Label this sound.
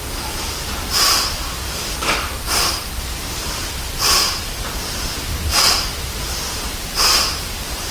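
breathing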